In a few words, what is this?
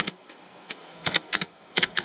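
computer keyboard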